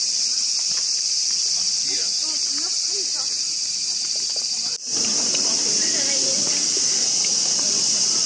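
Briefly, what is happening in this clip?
A steady, high-pitched chorus of insects, with faint voices of people underneath.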